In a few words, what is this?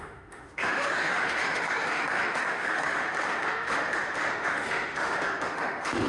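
crowd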